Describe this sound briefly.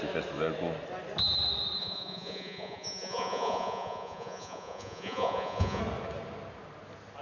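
A basketball bouncing on a hardwood court during play, echoing in a large hall, with voices calling out.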